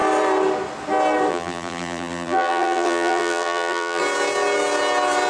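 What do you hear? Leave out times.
Norfolk Southern locomotive's air horn sounding the grade-crossing signal: two long blasts, a short one and a long one.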